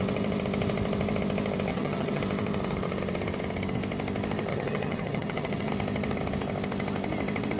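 Handheld petrol earth auger's small engine running at a steady speed, then cutting off just before the end.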